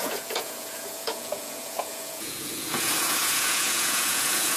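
A wooden spatula gives a few light clicks against a nonstick pot while kaima rice fries in oil and ghee with a faint sizzle. About three seconds in, water is poured into the hot pot: a steady, louder rush and hiss that keeps going.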